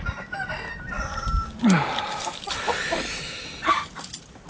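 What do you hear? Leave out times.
Chickens clucking.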